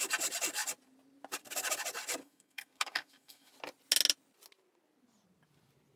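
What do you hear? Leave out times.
Hand sawing wood with a restored Sandvik tenon saw.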